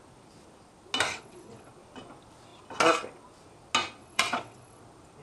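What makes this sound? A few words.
spatula and pan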